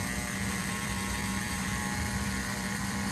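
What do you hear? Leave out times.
Handheld rotary tool running steadily at high speed against the work, a high whine over a grinding hiss.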